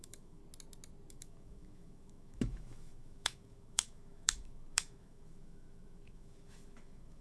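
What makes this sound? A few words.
mechanical keyboard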